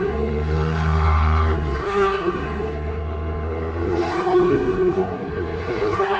british superbikes 2002 ... supersports 600s practice ... mallory park ... one point stereo mic to minidisk ... date correct ... time not ...